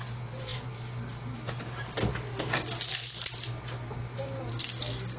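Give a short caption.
Wet splashing and rubbing as a soaked dog's coat is scrubbed by hand during a bath, over a steady low hum.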